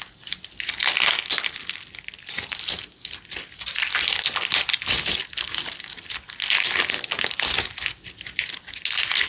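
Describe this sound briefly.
Clear slime packed with colourful animal-shaped pieces being squeezed and folded by hand.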